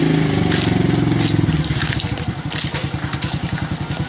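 A small engine running at low speed with a rapid, even beat, easing off a little about two seconds in, with scattered clicks over it.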